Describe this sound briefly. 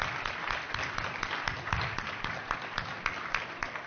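Audience applauding.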